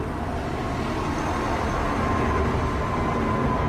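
Jet airliner's engines climbing out after takeoff, a steady rumble growing louder as it approaches, with a thin steady whine coming in about a second in.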